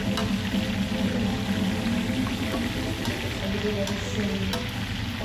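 Chicken pieces browning in hot oil in a stainless steel pan: a steady sizzle with occasional sharp pops and clicks, as metal tongs stir and turn the pieces.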